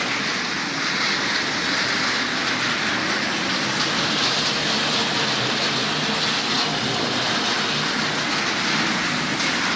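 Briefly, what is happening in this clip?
Corn puff extruder production line running.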